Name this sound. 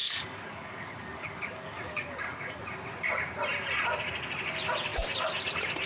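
cat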